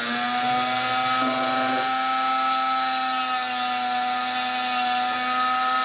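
Handheld electric rotary tool with a cut-off disc running steadily at speed, a high whine with a strong hum beneath, used to trim a small plastic tablet button piece. Near the end it is switched off and its pitch falls away as it winds down.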